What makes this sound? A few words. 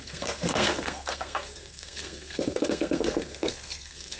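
whisk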